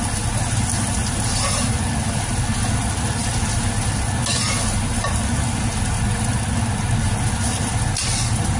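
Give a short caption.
Chicken intestines sizzling steadily as they fry dry in a little oil in a nonstick wok.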